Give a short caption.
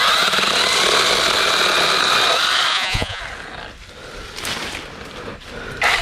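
KEELAT 8-inch cordless electric mini chainsaw running under load as it cuts tree branches.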